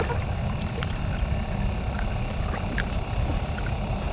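Steady outdoor ambience at the water's edge: a low rumble and hiss with faint steady high tones, and a few soft clicks.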